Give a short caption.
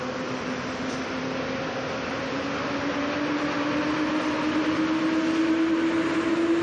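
PKP Intercity passenger coaches rolling past close by, a steady rumble of wheels on rail.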